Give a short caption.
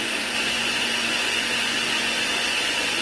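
Braun countertop blender switched on and running steadily at speed, churning a jar of milk, coffee, sugar and chocolate powder. Its motor gives an even hum under the whir of the spinning blade and liquid.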